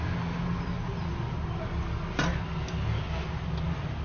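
Metal clicks of a 10 mm wrench working a bolt loose on a foot pump, with one sharp click about halfway through and a few lighter ones near the end, over a low steady rumble.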